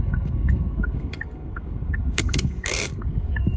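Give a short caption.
Factory protective plastic film being peeled off car interior trim: crackling, rasping rips in several separate pulls.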